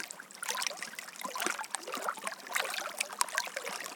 Walking Holme Digley Beach
Gentle waves lapping on a sunny spring day.
Kirklees, UK, 19 April 2011